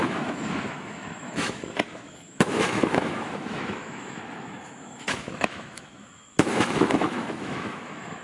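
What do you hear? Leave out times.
Reloadable 1.75-inch canister firework shells fired one after another from a mortar tube, about eight in all.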